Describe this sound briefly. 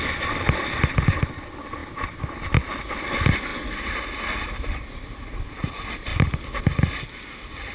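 Snowboard sliding and carving on firm spring snow: a steady scraping hiss that rises and falls through the turns, broken by occasional short, sharp knocks.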